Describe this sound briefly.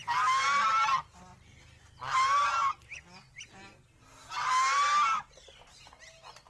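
Domestic goose honking.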